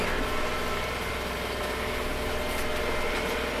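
Sailing yacht's engine running steadily under way, a low droning hum heard from inside the cabin.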